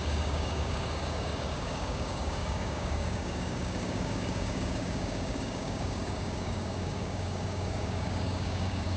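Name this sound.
truck engine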